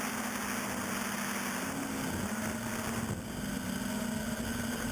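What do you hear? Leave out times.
NL-650 quadcopter's motors and propellers droning steadily at one pitch, heard close up from the camera on the craft.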